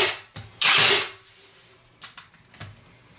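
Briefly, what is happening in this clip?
Power tool fastening a wooden stair tread down.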